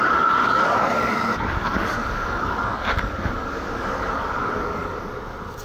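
A vehicle passing on the nearby road: a steady road noise that swells about half a second in and then slowly fades away.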